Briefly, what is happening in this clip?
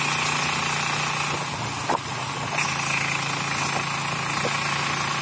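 Motorcycle-sidecar tricycle under way, heard from the sidecar: its engine runs with a steady drone under road noise, with scattered rattles and knocks.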